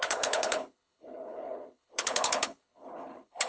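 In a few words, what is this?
magnetic balls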